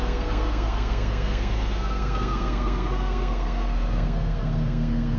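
John Deere tractor engine running steadily, heard from inside the cab, with the PTO-driven roller mill cracking corn on the rear hitch; a faint whine slowly falls in pitch through the middle.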